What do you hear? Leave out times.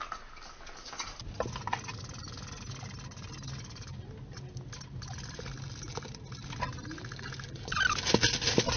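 Trigger spray bottle squirting cleaner onto a tiled bathtub wall, a run of short faint sprays.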